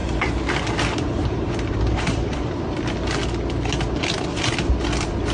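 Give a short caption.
Scattered light clicks, knocks and rustling as sawmill parts and packing are handled inside a plywood shipping crate.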